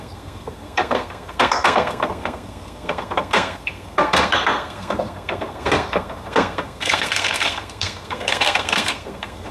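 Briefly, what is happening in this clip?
Clear plastic storage bins and containers being picked up, set down and slid onto fridge shelves and into drawers: irregular knocks and clatters.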